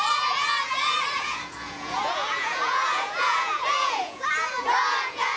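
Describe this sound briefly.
A crowd of children shouting together, many high voices overlapping and calling out continuously.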